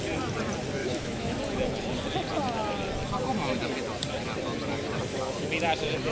Kiikeli, Oulu, Finland - Friday evening at Kiikeli
The island 'Kiikeli' is really popular among younger folk during warm summer evenings. This time the island was full of young people spending time with their friends. Zoom H5, default X/Y module.